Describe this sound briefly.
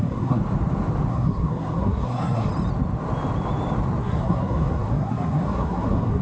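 A car driving at a steady speed: constant road and wind noise that does not change.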